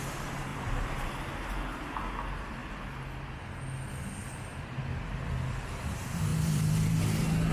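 City street traffic: motor vehicle engines running steadily, with one engine growing louder in the last couple of seconds.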